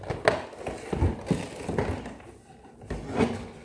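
Cardboard advent calendar box being handled and opened, with several soft thumps and taps and some rustling.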